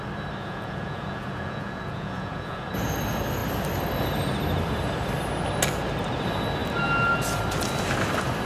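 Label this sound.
wind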